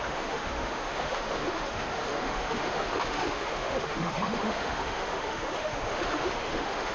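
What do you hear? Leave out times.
Fast-flowing floodwater of a river rushing steadily, with a few splashes.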